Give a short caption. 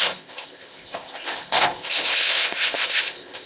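PVC wall panels being handled and fitted: irregular bursts of scraping and rubbing plastic, with short knocks in between.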